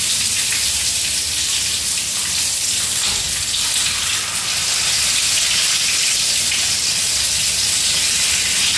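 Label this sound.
frying fish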